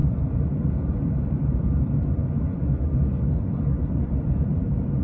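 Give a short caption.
Airliner cabin noise: a steady low rumble of the engines and airflow, with faint steady whining tones above it.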